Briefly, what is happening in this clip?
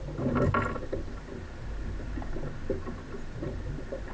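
Small waves lapping and slapping against a fiberglass boat hull, with scattered knocks and clatter on the deck as a fish is handled in a landing net.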